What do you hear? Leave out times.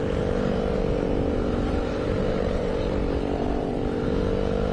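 Single-cylinder motor scooter engine running at a fairly steady pitch while the rider holds speed on the track. Wind rumbles over the microphone throughout.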